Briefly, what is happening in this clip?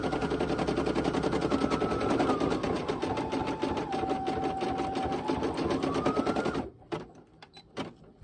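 Brother PE800 embroidery machine stitching out a design.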